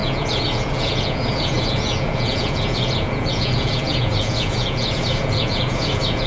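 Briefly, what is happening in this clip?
Small birds chirping in quick, repeated short notes over a steady low drone.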